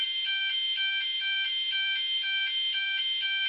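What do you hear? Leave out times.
Gent S3 Mk2 voice sounder beacon sounding its alternating fire-alarm tone.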